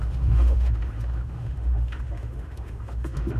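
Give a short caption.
Wind buffeting the microphone in gusts, over water splashing and trickling along the hull of a small open sailing boat under way.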